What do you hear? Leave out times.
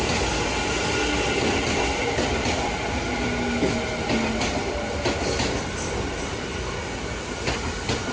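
Tobu Railway electric train running along the track, its wheels clicking over rail joints.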